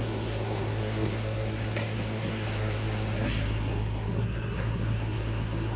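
JCB backhoe loader's diesel engine running steadily at work, with a strong low hum. The sound shifts abruptly about three seconds in.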